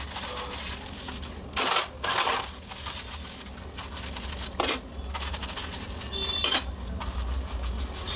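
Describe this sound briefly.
Steel utensils being hand-washed in a stainless steel sink: a soapy sponge scrubber rubbing over steel plates and bowls, with frequent sharp clinks and clatters as the metal dishes knock together, a few left briefly ringing.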